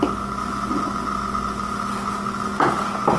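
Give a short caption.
Plastic casing of a Sunbeam 7-outlet power strip handled and turned over in the hands: a few light clicks and knocks.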